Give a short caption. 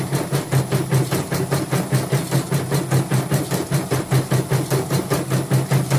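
A CNY portable embroidery machine stitching a test design, its needle bar pounding out a rapid, steady rhythm of strokes. The test runs with the casing off and comes after repair of the machine.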